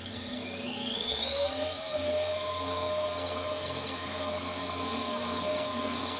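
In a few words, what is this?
CNC mill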